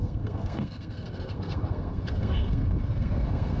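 A scooter's hinged seat being lowered and shut, with one sharp click of the seat latch about a second in, over background voices and a low rumble of market hubbub.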